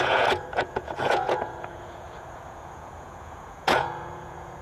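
Rustling and scraping for the first two seconds as the scoped rifle is moved through brush, then a single sharp shot from an airsoft sniper rifle about four seconds in, with a short ringing tail.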